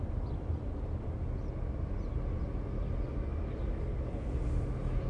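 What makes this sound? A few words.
engine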